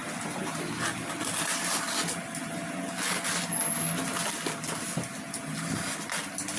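A cardboard-wrapped parcel being torn open by hand: its packaging crackles and rips in a string of short sharp sounds, loudest about one, three and six seconds in.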